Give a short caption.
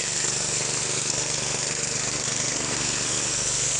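Harbor Freight Predator 212cc single-cylinder engine running, belt-driving a military air compressor's two-cylinder pump.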